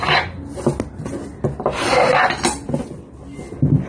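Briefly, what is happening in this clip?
A sheet of paper being rubbed flat and creased by hand against a wooden tabletop: two long rasping swipes.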